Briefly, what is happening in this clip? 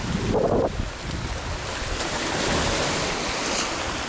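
Small sea waves washing and splashing against shoreline rocks, with wind buffeting the microphone in a low rumble.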